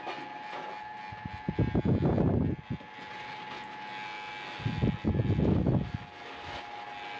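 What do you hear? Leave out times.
Electric hair clipper fitted with a number 1 guide comb, running with a steady hum, with three louder, noisier bursts.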